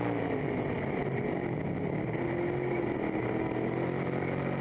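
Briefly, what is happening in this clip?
Dirt-track stock car's engine running hard, heard from inside the cockpit.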